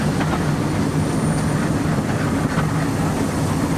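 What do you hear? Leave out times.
Carriages of a 15-inch-gauge miniature railway rolling steadily along the track, heard from on board an open carriage: a constant rolling noise of wheels on rails with a light clickety-clack over the rail joints.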